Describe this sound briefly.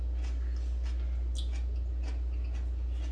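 Hand-eating sounds: faint scattered wet clicks of chewing and fingers picking at rice, over a steady low hum.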